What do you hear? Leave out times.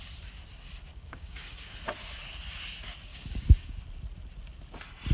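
Paper sketchbook pages handled and turned by hand.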